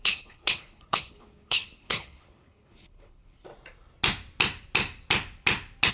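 Slotted wooden caulking mallet striking a caulking iron with sharp, ringing blows: six at an even pace, a pause of about two seconds, then a faster run of nine, about three a second.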